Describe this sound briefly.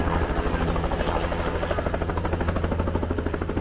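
Turbine helicopter landing close by, its main rotor beating in a steady, fast rhythm.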